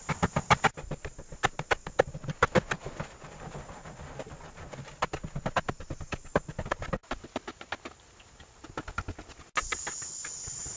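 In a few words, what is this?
hoe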